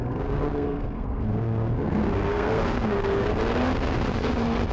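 Twin-turbo Nissan 370Z's 3.7-litre V6 heard loud from inside the cabin, its revs climbing sharply about two seconds in and then rising and falling under throttle.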